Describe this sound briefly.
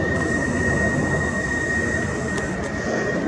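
F-16 jet engine noise: a steady low rumble with a constant high whine.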